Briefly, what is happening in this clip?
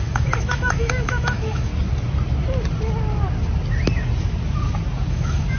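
A woman's short, high-pitched encouraging calls to a puppy, with a few bursts of quick clicking noises, over a steady low outdoor rumble.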